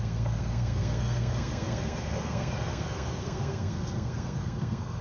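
Steady outdoor background noise: a low rumble with a hiss above it and no distinct event.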